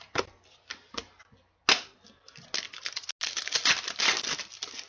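A hockey card pack's wrapper being torn open and crinkled by hand: a few scattered crackles, one sharp one about two seconds in, then dense crinkling through the second half.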